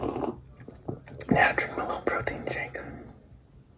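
A person gulping down a thick shake from a cup: breathy mouth and throat sounds with a run of short wet clicks in the middle, fading near the end.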